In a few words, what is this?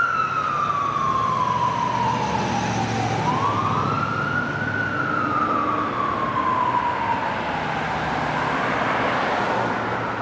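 siren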